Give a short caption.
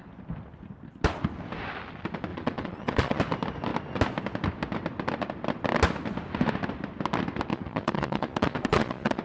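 Dense barrage of aerial firework shells bursting in rapid succession, many bangs overlapping.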